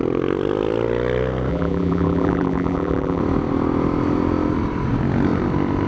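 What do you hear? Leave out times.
Single-cylinder dual-sport motorcycle engine under way, heard from on board.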